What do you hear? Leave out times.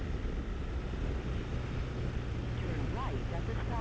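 BMW R1200RS boxer-twin engine running under way, heard from the rider's seat over wind and tyre noise.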